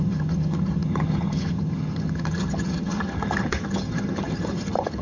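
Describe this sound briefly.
Gloved hands handling a plastic oil filter housing cap while fitting its new rubber O-ring: faint rustling and a few small clicks.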